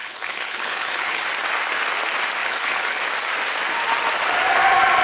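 Audience applause: steady, dense clapping that swells a little about four and a half seconds in.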